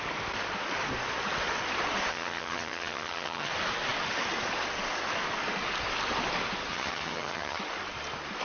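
Sea water sloshing steadily, with some wind rumbling on the microphone.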